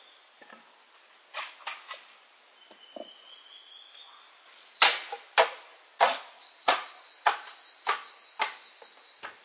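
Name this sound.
tool strikes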